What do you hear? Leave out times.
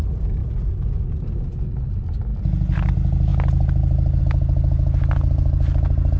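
Mazda RX8's two-rotor rotary engine and tyre noise heard from inside the cabin while driving on a snowy road, a steady low rumble.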